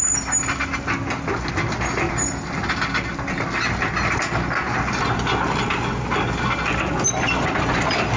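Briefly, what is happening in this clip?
JCB excavator's diesel engine running steadily under load.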